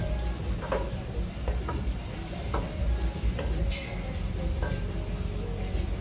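Wooden spoon stirring curry in a stainless steel pan, scraping and knocking against the metal every second or so over a steady sizzle, the sharpest knock about half a second in.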